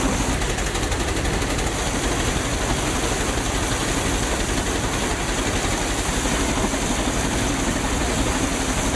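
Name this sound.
threshing machine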